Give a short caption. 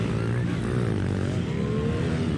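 Motocross dirt bike engines racing on the track, revving up and down as they work through the course.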